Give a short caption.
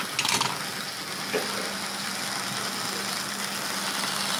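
Model railway train running on the track.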